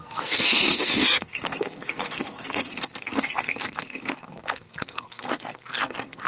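A loud slurp of stir-fried spicy instant ramen noodles lasting about a second near the start, then close-up chewing with many small crunchy, wet clicks.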